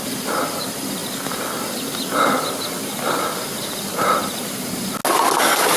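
Footsteps of a hiker walking up a rocky dirt trail: soft steps about once a second, then louder crunching and scraping on grit and stone from about five seconds in.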